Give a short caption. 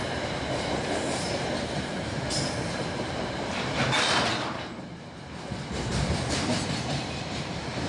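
Freight train wagons rolling past at speed, wheels clattering over the rails.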